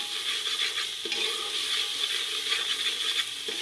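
Onion and ginger-garlic paste sizzling in hot oil in a pressure cooker while a metal spoon stirs it, scraping and tapping against the pot a few times.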